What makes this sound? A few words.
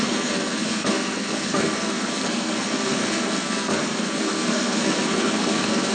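snare drum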